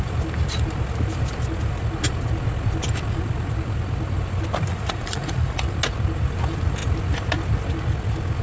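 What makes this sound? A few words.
pastel box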